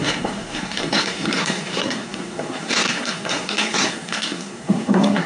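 Chef's knife slicing through a vacuum-sealed plastic bag of frozen fish fillets on a plastic cutting board, with irregular crinkling and crackling clicks. The loudest crackles come about two and a half and three and a half seconds in.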